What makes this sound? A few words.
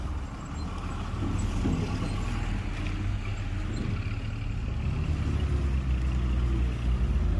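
diesel engine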